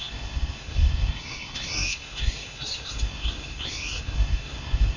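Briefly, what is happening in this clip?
A songbird singing: short rising whistled notes repeated in small groups with pauses.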